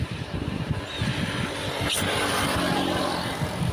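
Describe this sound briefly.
Road traffic.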